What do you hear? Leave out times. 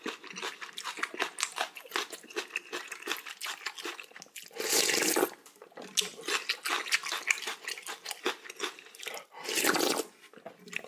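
A person slurping spoonfuls of spicy ramen broth from a wooden spoon.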